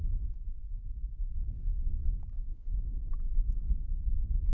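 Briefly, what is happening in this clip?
Wind buffeting the microphone: an uneven low rumble that rises and falls in gusts, with a few faint clicks.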